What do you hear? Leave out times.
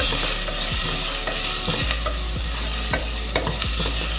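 Sliced onions sizzling in hot oil with cumin seeds in an aluminium pressure cooker, stirred with a spatula that clicks and scrapes against the pot.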